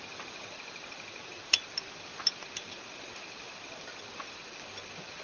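A few sharp, light clicks and taps, four close together about two seconds in and fainter ticks after, from handling a diecast model car body held in a bent-wire holder, over a faint steady high tone.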